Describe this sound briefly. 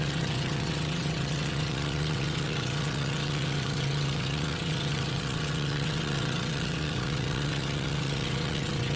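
Engine of a motorised outrigger boat (bangka) running steadily at cruising speed, loud and close, with no change in pitch.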